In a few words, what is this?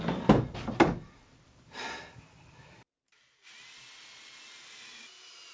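drill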